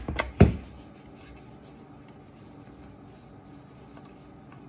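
A couple of sharp knocks in the first second as the flathead screwdriver meets the underside of a stand mixer's base, then faint scratching and rubbing as it turns out a screw.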